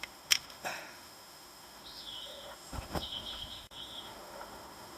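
Sparse handling noise from plastic wiring connectors and the headlamp shell of a motorcycle being worked by hand: a sharp click about half a second in, a few lighter ticks, and a dull knock about three seconds in. A bird chirps faintly in the background.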